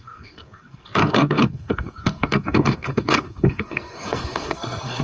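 Quick sharp clicks and light knocks, a dozen or so over about three seconds, followed by a soft rustle near the end.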